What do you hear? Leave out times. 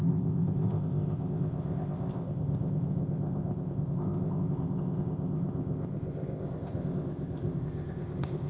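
Turbocharged 5.0 L Coyote V8 of a 2016 Mustang GT running loud and steady without revving, with no exhaust system fitted. It sets in abruptly and holds an even note throughout.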